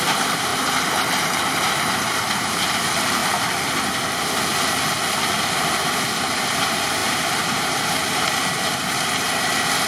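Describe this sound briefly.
New Holland CX 7.90 combine harvester running steadily while harvesting corn with an 8-row Dominoni corn header: a continuous, even mechanical noise of engine and threshing machinery with steady underlying tones.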